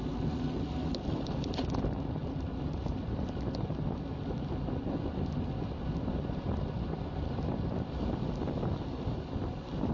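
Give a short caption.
Wind buffeting the microphone of a camera riding on a road bike descending at speed: a loud, steady, low rushing rumble, with a few sharp clicks.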